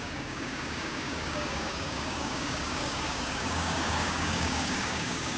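Street traffic on a wet road: a steady hiss of tyres and engines that swells about three and a half seconds in as a vehicle passes.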